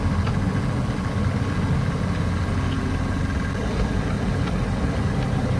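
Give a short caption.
Model BR Class 08 diesel shunter running slowly along the track: a steady low diesel-engine sound with a faint steady whine, and a few faint clicks from the wheels on the rails.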